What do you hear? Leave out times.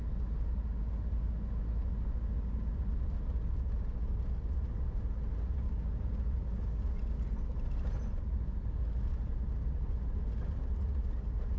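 Scania R440 truck driving at a steady pace: a constant low engine drone and road rumble, with a few faint ticks now and then.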